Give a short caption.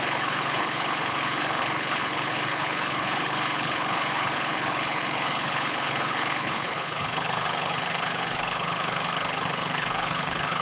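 Wilesco D20 model steam engine running steadily under steam.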